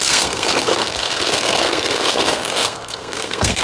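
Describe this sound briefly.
Aluminium foil crinkling and crackling as it is pulled off the roll and wrapped and pressed around a cardboard tube.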